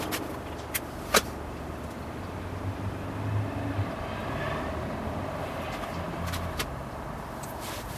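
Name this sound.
rumble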